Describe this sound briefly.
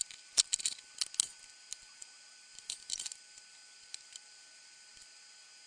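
Plastic and metal parts of a Ryobi 18V orbital sander handled and fitted together by hand: scattered light clicks, taps and rattles.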